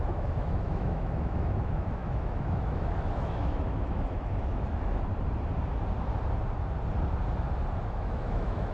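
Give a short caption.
Car driving along a city street: a steady, low rumble of engine and tyre noise with surrounding traffic.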